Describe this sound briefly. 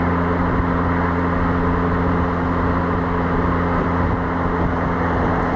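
Fiat Abarth 595's 1.4-litre turbocharged four-cylinder exhaust, heard from beside the tailpipe, droning steadily at motorway cruise.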